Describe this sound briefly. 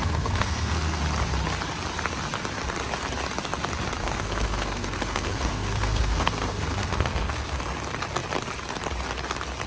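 Steady rain falling.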